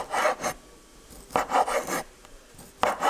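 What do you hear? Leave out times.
Large kitchen knife slicing through smoked sausages onto a wooden cutting board.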